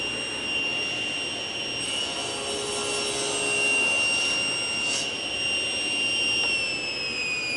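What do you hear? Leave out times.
Table saw motor starting with a rising whine that settles into a steady high whine.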